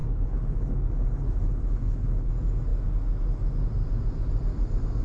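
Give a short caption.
Steady low rumble of a car driving, road and engine noise.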